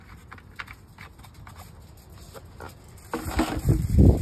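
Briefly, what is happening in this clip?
Light knocks and clicks of bottles and plastic containers being handled and set down.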